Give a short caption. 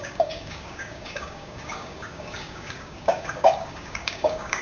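Homemade putt-putt (pop-pop) boat engine with a flame-heated shoe-polish-can boiler running on water: irregular sharp pops and clicks, sometimes two close together, with a faint watery background. This is the sound of the engine working as intended.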